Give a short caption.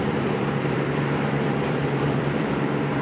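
Jet engines of an Airbus A320-family airliner climbing out after takeoff: a steady, low rumble that holds level without fading.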